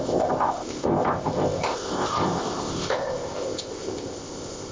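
LMS Coronation Class steam locomotive standing with steam hissing, broken by several sharp metallic clanks and knocks from the footplate.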